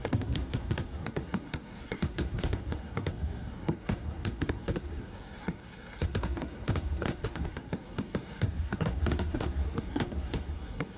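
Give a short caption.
Kerala temple-festival fireworks (vedikettu).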